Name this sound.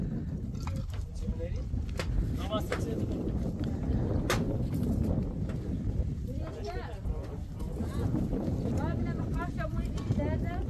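trowel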